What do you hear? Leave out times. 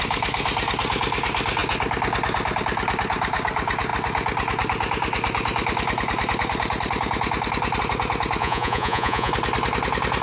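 Công nông farm truck's single-cylinder diesel engine running with a steady, even pulsing beat.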